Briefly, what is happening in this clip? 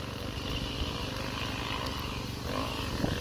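Enduro dirt-bike engine working up a steep dirt climb, its note rising and falling as the throttle is worked.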